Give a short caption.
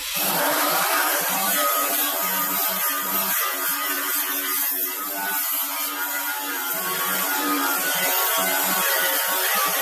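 Cordless angle grinder with a flap disc grinding a welded steel seam on a door patch panel, with a high motor whine under the grinding hiss.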